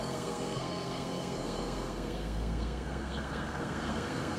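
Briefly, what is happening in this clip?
Petrol backpack leaf blower running steadily, its engine droning under a rush of air as it blows dust and debris out of a cut-out pothole ahead of patching.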